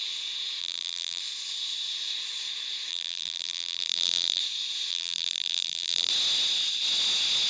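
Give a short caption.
GWR 2884-class 2-8-0 steam locomotive hissing steadily with steam blowing off while it stands.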